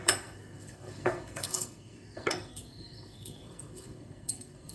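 A spoon clinking and tapping against a glass bowl: a handful of sharp, separate clinks as salt is spooned onto raw chicken for the marinade.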